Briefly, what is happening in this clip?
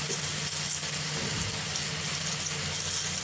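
Coated chicken pieces deep-frying in hot oil in a wok: a steady crackling sizzle.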